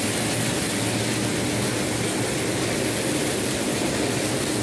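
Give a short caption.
Märklin H0 model steam locomotive and wagons running on the track: a steady motor hum and wheel rumble, with one sharp click late on.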